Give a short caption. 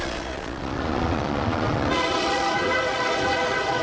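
A BNSF diesel freight train passing, with steady rumbling and clattering wheels.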